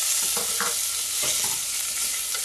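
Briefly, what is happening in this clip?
Soaked jasmine rice and garlic sizzling in hot oil in a stainless steel saucepan: a steady sizzle. A wooden spoon stirs and scrapes through the rice in scattered short strokes.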